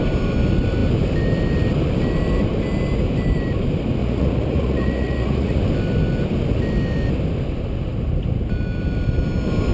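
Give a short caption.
Heavy wind noise from the airflow over the microphone in paraglider flight, with a flight variometer beeping over it.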